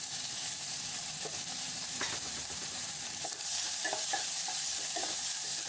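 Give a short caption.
Chopped onions, green chilli and curry leaves sizzling in hot oil in a steel pot, the tempering for a sambar.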